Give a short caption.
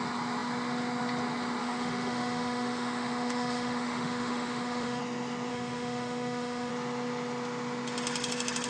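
Skid-steer loader's engine running steadily while its asphalt-milling attachment grinds into the pavement with a harsh, rapid rattle.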